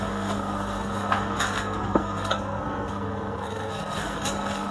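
Plastic bag crinkling over a gloved hand as boiled chicken is torn apart and dropped into a steel bowl, in a string of irregular crackles and clicks. Under it runs a steady low hum.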